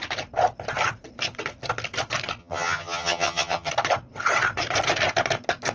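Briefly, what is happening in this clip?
Metal spoon stirring a flour-and-water batter in an old metal pot, scraping and clicking against the pot's sides and bottom in quick repeated strokes.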